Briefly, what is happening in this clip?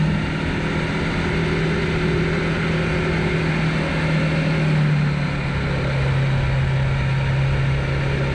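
Conway EMC 529 e-mountain bike's motor humming steadily as it drives the bike.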